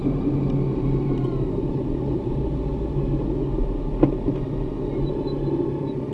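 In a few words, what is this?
motorcycle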